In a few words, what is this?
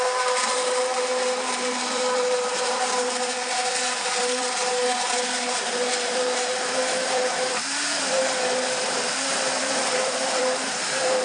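immersion blender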